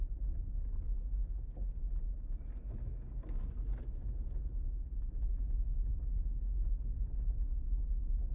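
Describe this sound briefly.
Jeep Gladiator Rubicon driving slowly over a rough dirt trail: a steady low rumble from the engine and tyres, with scattered knocks and rattles.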